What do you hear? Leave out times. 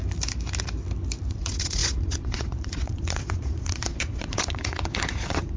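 Waxed-paper wrapper of a 1986 Topps Garbage Pail Kids wax pack being peeled open by hand along its glued seam: crinkling and tearing with many small crackles, louder in several spells.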